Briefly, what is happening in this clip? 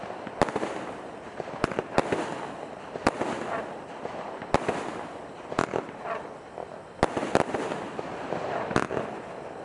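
Kimbolton 'Knees Up' 63-shot firework cake firing shot after shot, a rapid string of sharp reports.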